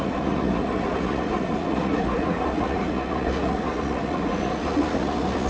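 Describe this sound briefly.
Tosaden streetcar running steadily along street track, heard from inside the car: an even rumble of the tram and its wheels on the rails.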